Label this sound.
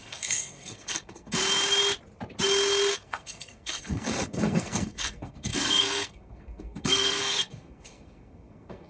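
cordless drill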